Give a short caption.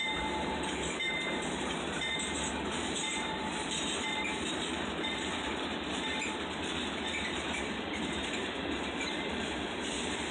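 Freight train rolling past, its car wheels clattering and rumbling steadily over the rails.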